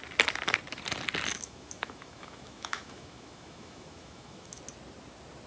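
Small packaging bag crinkling and rustling as it is handled and opened, with a run of sharp clicks over the first three seconds.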